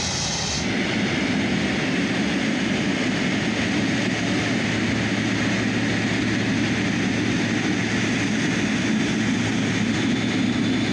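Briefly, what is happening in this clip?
Jet engines of a taxiing Airbus A350 passing close by: a steady loud rush and whine whose tone sweeps as the aircraft goes past.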